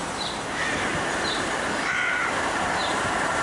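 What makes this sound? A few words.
bird, train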